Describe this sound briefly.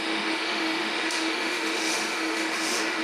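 Monarch metal lathe running: a steady electric motor hum with a few constant tones, and a few faint clicks as bar stock is set into the collet and the collet-closer handwheel is turned.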